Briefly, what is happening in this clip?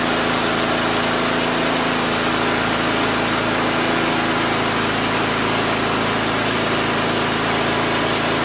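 Woodland Mills HM130 MAX portable band sawmill running, its gas engine holding a steady speed while the band blade is pushed through a log.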